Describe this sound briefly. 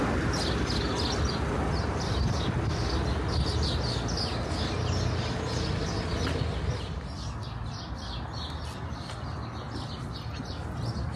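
A motor vehicle passing along the street.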